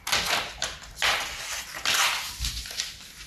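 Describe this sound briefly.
Origami paper rustling and crinkling as it is folded and its creases pressed flat by hand.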